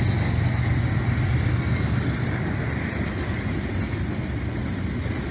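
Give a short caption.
Freight train passing.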